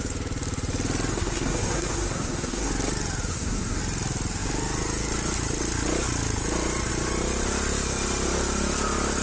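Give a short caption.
Trials motorcycle engine idling steadily.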